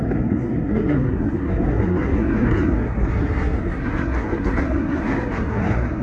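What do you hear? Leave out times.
Inside an R188 subway car running at speed: a steady loud rumble of wheels on rail, with rapid irregular clicks from the track and a faint thin steady high tone.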